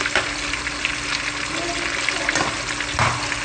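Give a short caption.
Onions, tomato and thyme sautéing in oil in a frying pan: a steady, soft sizzle.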